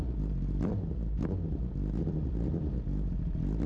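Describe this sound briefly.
Suzuki GSX-R sport bike engine revving up and falling back through gear changes.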